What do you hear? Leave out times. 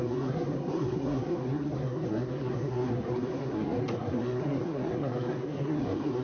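Narrow-gauge park steam train heard from aboard a moving carriage: a steady rumble of wheels running on the rails.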